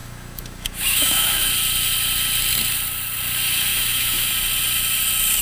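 Surgical power drill running a drill bit through a drill guide into the tibia to make the hole for a knotless suture anchor. A faint, steady high whine starts about half a second in, dips briefly midway and stops just before the end.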